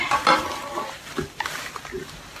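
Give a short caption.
Cardboard box and its packaging being handled while it is unpacked: irregular rustling and scraping of the flaps, with a few sharp knocks and clicks.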